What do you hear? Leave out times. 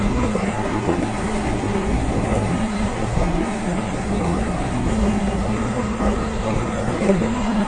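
Keihan electric train running, heard from inside the front car: a steady rumble of wheels on rail with a faint steady whine.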